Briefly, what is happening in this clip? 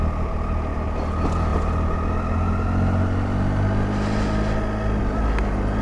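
Motorcycle engine running steadily while riding, with a thin whine that rises slowly in pitch as the bike gathers speed.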